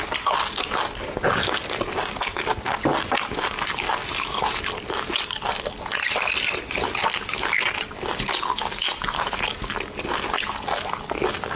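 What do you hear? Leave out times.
Close-miked eating sounds of a person biting into and chewing braised beef bone marrow and the meat around the bone: irregular wet bites, smacks and chewing, with some crunching.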